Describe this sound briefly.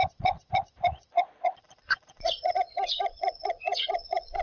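Cinnamon bittern calling a series of short, evenly repeated clucking notes.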